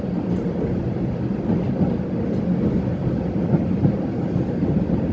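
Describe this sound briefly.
Inside a Tatra-Yug K1M8 articulated tram running along the track: a steady low rumble of wheels on rail, broken by knocks and clatter.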